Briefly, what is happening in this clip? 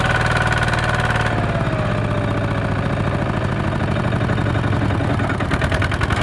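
Single-cylinder diesel engine of a two-wheel walking tractor chugging steadily under load as it drags a trailer of rice sacks through deep paddy mud.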